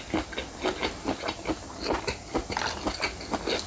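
Chewing grilled river prawn meat: a string of short, irregular mouth clicks, a few each second.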